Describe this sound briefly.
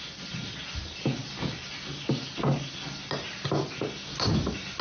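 A metal spoon clinking and scraping against a ceramic bowl and plate while garlic butter is scooped up and spread on bread.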